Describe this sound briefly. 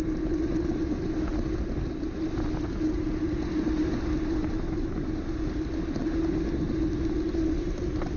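Sport motorcycle engine running at a steady cruising speed, a continuous drone over a heavy low rumble.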